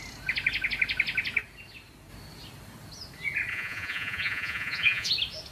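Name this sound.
sparrow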